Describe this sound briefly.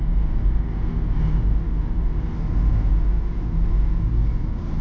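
BMW E46 320d's 2.0-litre four-cylinder diesel engine running steadily under way, heard inside the cabin with a heavy low road and tyre rumble.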